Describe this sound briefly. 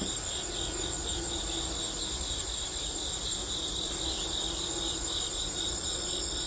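Steady chorus of singing insects: a rapidly pulsing, cricket-like trill over a higher continuous buzz that runs without a break.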